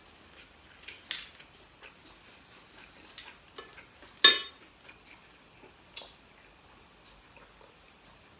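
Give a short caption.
Metal spoon and fork clinking and scraping against a ceramic plate while eating.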